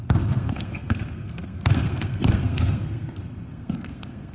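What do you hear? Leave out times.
A basketball being dribbled on a hardwood gym floor: a few sharp bounces.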